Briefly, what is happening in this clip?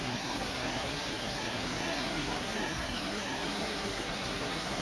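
Heavy storm surf breaking, a steady rushing wash of waves.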